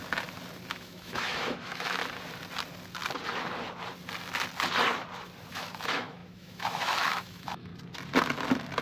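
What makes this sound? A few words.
concrete crumbling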